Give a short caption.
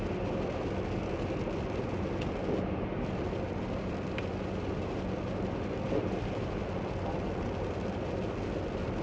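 Steady road noise inside a car driving on a wet highway: tyres hissing on the wet pavement over a low, even drone.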